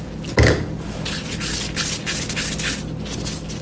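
A plastic dough scraper cuts through a log of red bean paste onto a silicone mat with one soft thump about half a second in. This is followed by a run of faint rustling from gloved hands and the scraper rubbing as the pieces are handled.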